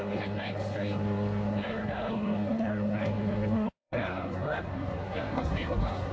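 Bus engine and road noise droning steadily inside the cabin while cruising at highway speed, with a brief break about halfway through.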